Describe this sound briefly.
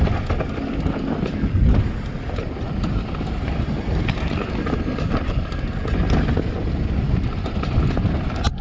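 Downhill mountain bike rolling fast over a rocky, rooty dirt trail: a continuous rattle of tyres on dirt and rock, chain and frame, broken by frequent sharp knocks.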